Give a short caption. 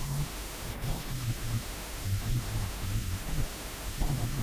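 A man talking steadily, over a constant background hiss.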